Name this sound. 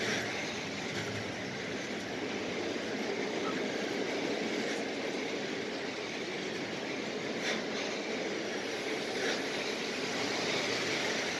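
freight train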